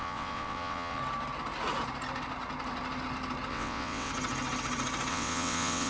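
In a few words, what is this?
wood lathe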